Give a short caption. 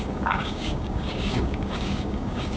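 Fine-mesh metal sieve of cocoa powder being tapped and shaken over a glass bowl.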